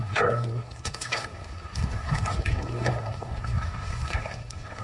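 Live catfish squirming and slapping against one another in a basin of muddy water as hands sort through them, with scattered wet splashes and clicks.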